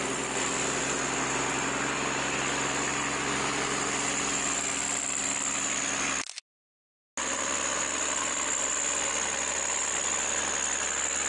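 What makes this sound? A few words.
forwarder engine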